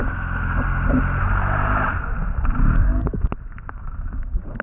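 Boat motor droning with water rushing, heard muffled underwater, with a few sharp knocks in the second half.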